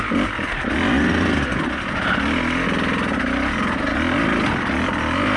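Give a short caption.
Beta 200RR two-stroke dirt bike engine running under load, its revs rising and falling as the throttle is worked.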